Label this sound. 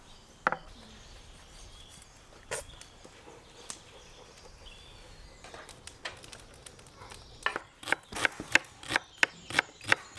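knife chopping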